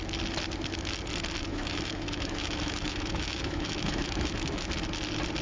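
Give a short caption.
Inside a remote-controlled full-size automatic car driving across a grass field.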